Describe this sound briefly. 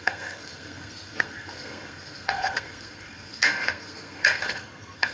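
A spoon scraping and knocking against a ceramic plate as thick cake batter is scraped out into a baking container.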